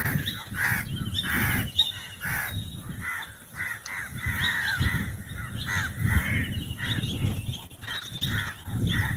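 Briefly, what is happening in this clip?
Crows cawing over and over, with other birds chirping and a low rumbling noise that comes and goes.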